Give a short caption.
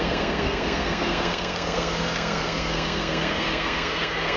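Boeing 737-800's jet engines running loud and steady as the airliner rolls along the runway.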